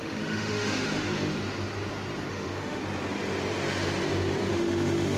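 Enchen Hummingbird cordless detailer trimmer running, its motor giving a steady electric hum that grows louder near the end.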